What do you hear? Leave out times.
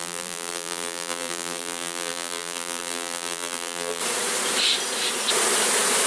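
A mass of honeybees buzzing steadily in one continuous drone as a freshly cut-out colony settles onto and into its new hive box.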